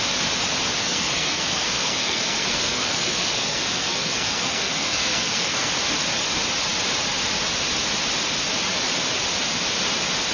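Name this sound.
waterfall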